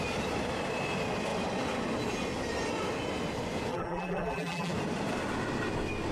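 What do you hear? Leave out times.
The freight cars of an intermodal container train rolling past: steel wheels on rail with a steady high squeal and occasional clacks over the rail joints.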